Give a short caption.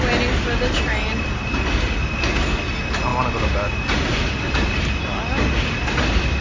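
Subway train riding along: a steady low rumble with repeated clicks from the wheels on the rails and a steady high-pitched whine.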